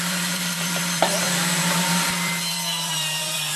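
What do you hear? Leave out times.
Table saw running and ripping strips of laminate flooring, a steady motor hum under the cutting noise.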